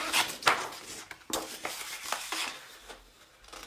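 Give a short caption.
Scissors cutting a sheet of patterned scrapbook paper: a run of irregular short snips, with the paper rustling as it is turned and handled.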